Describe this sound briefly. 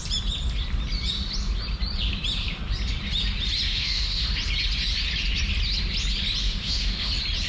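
Many small birds chirping and twittering without a break, over a low steady rumble.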